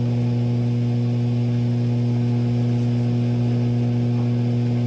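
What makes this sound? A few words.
bass amplifier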